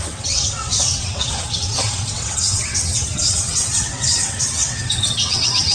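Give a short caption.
Small birds chirping in the surrounding trees.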